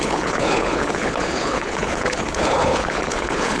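Specialized enduro mountain bike rolling along a leaf-covered forest dirt track: steady tyre noise with scattered sharp clicks and rattles.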